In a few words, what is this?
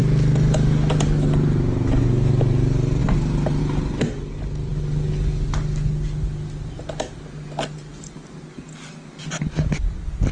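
top box lid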